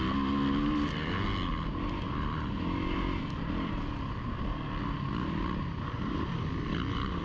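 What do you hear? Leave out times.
Yamaha dirt bike engine running hard under throttle, its pitch rising and falling continuously as the rider opens and closes the throttle.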